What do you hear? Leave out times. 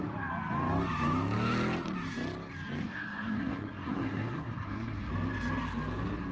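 Car tyres squealing without a break through burnouts and donuts, the squeal wavering up and down in pitch. Under it the engines rev up and down again and again.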